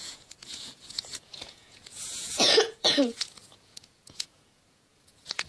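A girl's short, breathy vocal outburst in two bursts about half a second apart, a little under three seconds in. A few faint clicks follow near the end.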